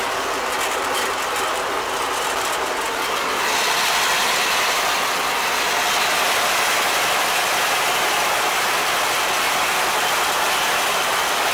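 A Fortschritt E303 self-propelled mower running, heard from inside its cab: a steady mechanical clatter of the engine and header drive. It gets a little louder about three seconds in.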